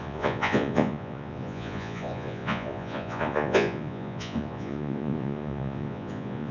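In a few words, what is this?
clatter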